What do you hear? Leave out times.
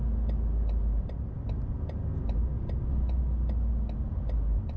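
Articulated lorry cruising steadily at about 80 km/h on the motorway, heard from the cab: a steady low engine and road rumble.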